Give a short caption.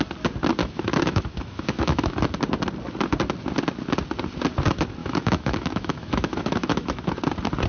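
Fireworks display going off: a dense, unbroken barrage of bangs and crackling.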